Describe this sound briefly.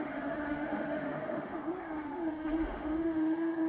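Underwater pool ambience picked up by a submerged camera during an underwater rugby game: a steady muffled rumble with wavering, moaning hum-like tones that swell and fade, and a few faint clicks.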